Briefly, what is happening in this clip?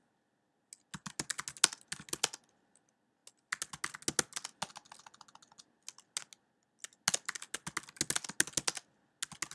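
Typing on a computer keyboard: runs of quick key clicks broken by short pauses.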